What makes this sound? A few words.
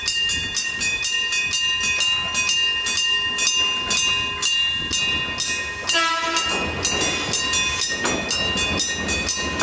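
crossing bell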